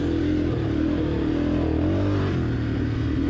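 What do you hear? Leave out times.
Yamaha Warrior 350 quad's single-cylinder four-stroke engine being ridden hard on a dirt trail, its pitch climbing and dropping again and again with the throttle.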